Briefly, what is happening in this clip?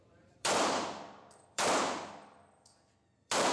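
Handgun shots in an indoor range with concrete-block walls, each sharp crack ringing off the walls. About fifteen shots come in strings.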